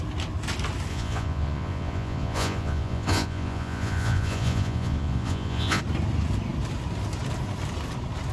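Steel pan of a balance scale clanking as the vendor lifts it, tips out the vadas and sets it back: one sharp metallic knock a little under three and a half seconds in and a lighter one a few seconds later, over a steady low background rumble.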